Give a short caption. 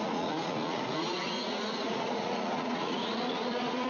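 Several 1/5-scale Losi gas RC cars' two-stroke engines with tuned pipes, racing and revving up and down in overlapping glides.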